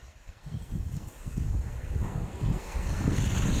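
Wind buffeting the phone's microphone, an uneven low rumble in gusts that picks up about a second in.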